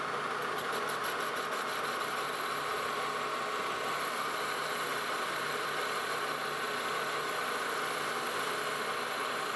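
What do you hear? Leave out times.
Metal lathe running steadily with a constant whine while a tool takes a light facing cut, about ten thousandths deep, on a steam-locomotive throttle valve turned between centres.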